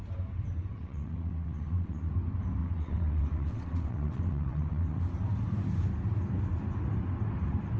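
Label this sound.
funicular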